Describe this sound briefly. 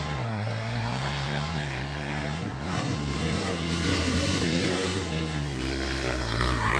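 Off-road dirt bike engine running steadily at low revs.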